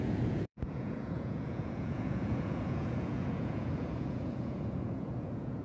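Ocean surf washing onto the beach, a steady rush with wind rumbling on the microphone. The sound cuts out for an instant a little under half a second in, then carries on the same.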